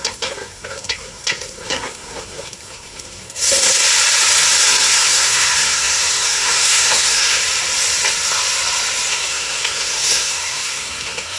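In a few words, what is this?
frying food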